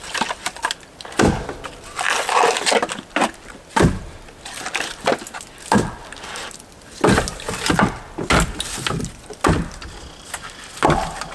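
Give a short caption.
Split firewood being stacked: dry split pieces knocking and clattering against each other as they are set onto the pile, in a run of irregular knocks.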